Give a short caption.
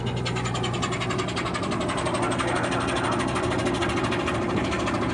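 Ship's engine running with a steady low hum under a constant noisy hiss.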